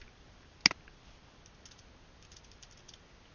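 Computer mouse and keyboard clicks at a desk: one sharp click about half a second in, then a scatter of faint light clicks over the next couple of seconds.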